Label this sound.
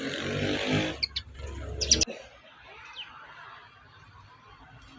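sparrow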